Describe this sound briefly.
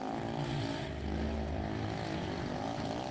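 Road-trail motorcycle engine revving hard through a burnout, its rear tyre spinning on the tarmac.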